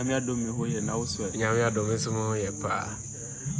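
Crickets trilling in a steady high-pitched drone throughout, under louder stretches of talking.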